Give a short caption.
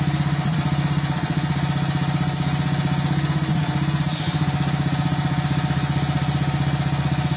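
Hightop HT10 mini excavator's engine running steadily under working load as the boom and bucket dig, heard loud and close from the machine itself.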